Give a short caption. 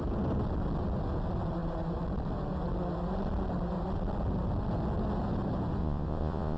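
Blade QX2 AP quadcopter's electric motors and propellers buzzing loudly from on board the drone, a steady drone with pitch that wavers slightly as the motors adjust.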